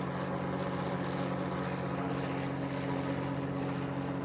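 Fishing boat's engine running steadily with a low, even hum.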